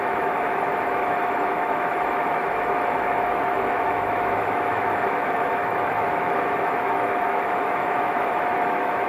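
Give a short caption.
A steady, unchanging drone.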